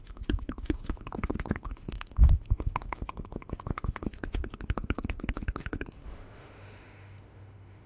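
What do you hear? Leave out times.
Scissors snipping rapidly close to a microphone, in long runs of quick clicks.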